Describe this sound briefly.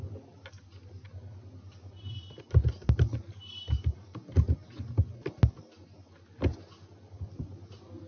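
Computer keyboard typing: irregular keystrokes, some in quick runs, over a low steady hum.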